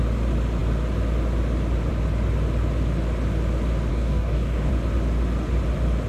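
Round cooling tower running: a steady rush of water falling from the spinning sprinkler head onto the fill, over the low hum of the tower fan.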